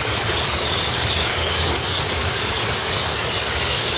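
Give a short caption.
A huge flock of blackbirds roosting in trees, countless birds chattering and squealing at once in a dense, steady din.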